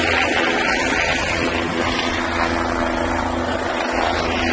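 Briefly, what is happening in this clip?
A steady engine drone under a rushing noise, with a few low hum tones held throughout and no breaks.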